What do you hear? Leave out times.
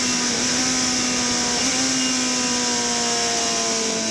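Onboard sound of a mid-1980s Harris Yamaha racing motorcycle's engine running at high revs, holding a steady note with a few brief dips in pitch, over a constant rush of wind on the microphone.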